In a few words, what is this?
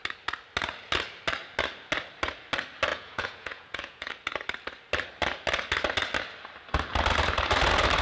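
fireworks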